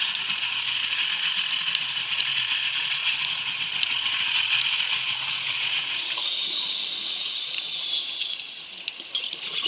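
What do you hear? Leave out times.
Underwater sound of a scuba diver's breathing: exhaled bubbles from the regulator gushing past the camera housing in a few separate bursts, over a steady watery hiss.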